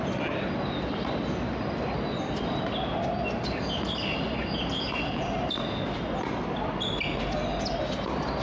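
Tennis balls struck by rackets and bouncing on the court, sharp knocks at an uneven pace of about one a second, with short high-pitched chirps in between.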